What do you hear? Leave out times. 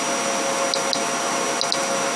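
bGeigie Nano Geiger counter clicking at random intervals, one short high click for each detected count.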